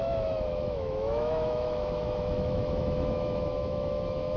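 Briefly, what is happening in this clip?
Brushless motors of an FPV quadcopter whining at a steady pitch over a low rush of air, heard from the camera mounted on the quad.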